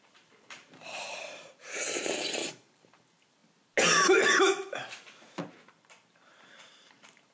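A man coughing from the burn of a just-eaten Carolina Reaper pepper in his throat: two hard breaths out, then one loud, harsh cough about three and a half seconds in, followed by a couple of small coughs.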